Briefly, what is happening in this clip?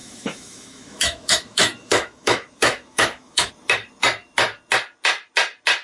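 Blacksmith's hand hammer striking a torch-heated iron strip on an anvil, folding it over on itself for a trigger guard tail.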